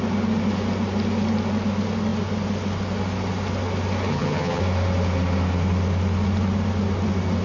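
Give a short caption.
Diesel engine of an amphibious pontoon excavator running steadily under load while it digs, a constant low drone.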